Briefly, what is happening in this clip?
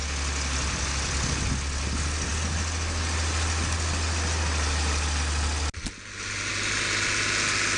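Renault 110-14 tractor's diesel engine running steadily under load while pulling a plough through a field.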